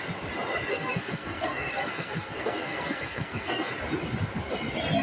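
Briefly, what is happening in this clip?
MEMU express train's coaches passing at speed close by, with a loud, steady rush and the wheels clattering rapidly on the rails.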